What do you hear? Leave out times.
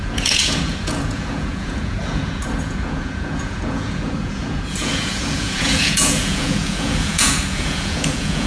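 A retractable steel tape measure being pulled out and handled against a machete blade.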